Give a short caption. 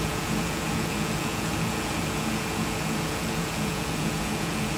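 Steady machine hum of a fan: an even whirring noise over a low drone with a few fixed higher tones, unchanging throughout.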